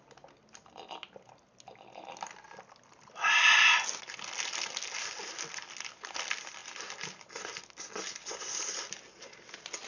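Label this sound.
burger wrapper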